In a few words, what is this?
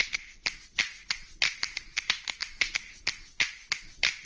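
clicks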